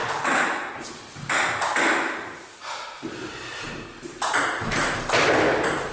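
Table tennis ball in a rally, a series of sharp clicks as it is struck by the bats and bounces on the table, about every half second to a second, with a short lull around two and a half seconds in.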